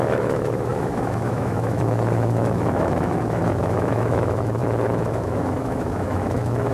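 Steady drone of a bomber formation's many piston aircraft engines, a deep hum with a rushing noise over it, cutting off abruptly at the end.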